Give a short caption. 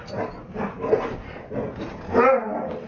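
Red standard poodles play-fighting.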